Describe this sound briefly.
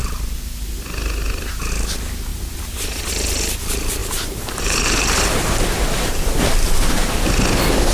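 Domestic cat purring steadily, with short soft higher-pitched noises at intervals.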